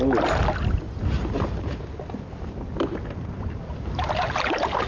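Water lapping against a boat's hull as a landing net is held in the water, with a single sharp click about three seconds in. Splashing builds near the end as a hooked fish is brought to the net.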